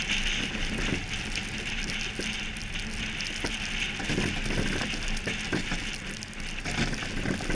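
Monotype XV iceboat under sail over snow-covered ice: a steady hiss from the runners with many irregular small clicks and knocks, over a low rumble.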